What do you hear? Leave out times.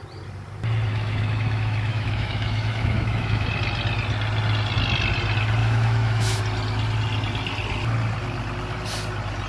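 Heavy diesel earthmoving machinery running under load.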